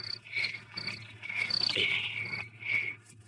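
Crickets chirping, short high chirps repeating about twice a second, over a steady low hum. A single sharp knock about two seconds in.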